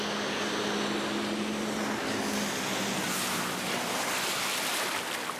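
Ski boat engine running past close by, its steady hum dropping in pitch a little past one and a half seconds in, over the rush of churned water and a slalom skier's spray.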